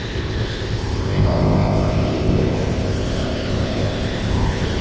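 Steady low rumble of a car's idling engine, heard from inside the cabin, with faint wavering tones over it from about one and a half seconds in.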